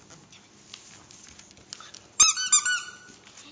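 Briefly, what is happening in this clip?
Squeaky dog toy squeaked in four short bursts of quick, high squeaks, with faint taps and rustles before them.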